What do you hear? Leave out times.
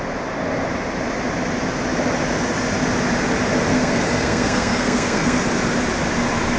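Madrid Metro Line 1 train coming out of the tunnel and running into an underground station.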